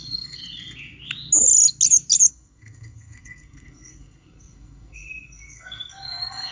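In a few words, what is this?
hanging parrot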